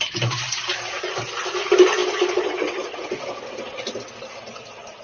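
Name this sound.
water pouring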